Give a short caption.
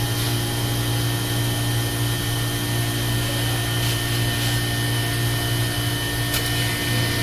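Steady machine hum.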